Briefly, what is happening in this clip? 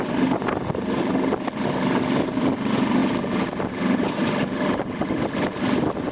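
Suzuki outboard motor running steadily under load, towing a small dinghy, over the rush of choppy water and wind.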